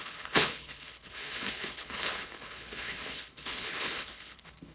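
Plastic packaging crinkling as a wrapped package is handled and turned over, with one sharp, loud crackle about half a second in.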